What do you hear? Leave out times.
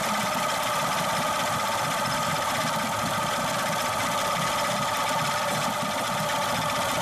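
Yamaha/Mariner 6E9 40 HP two-stroke outboard running on a stand with the propeller churning water, during an ignition timing check.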